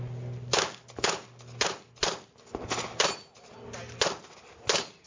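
A string of about nine pistol shots fired in quick succession at a practical-shooting stage, roughly half a second to a second apart, each followed by a short echo. A steady low hum sits under the first second and drops out once the firing starts.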